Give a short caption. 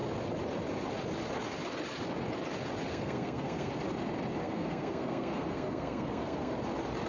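Passenger train running at speed, heard through an open carriage window: a loud, steady rush of wheel and rail noise, enclosed by a tunnel for most of its length.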